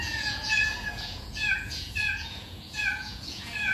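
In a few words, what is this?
monkey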